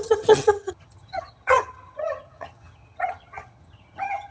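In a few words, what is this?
dog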